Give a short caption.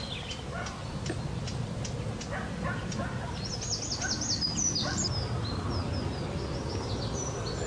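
Birds singing and chirping.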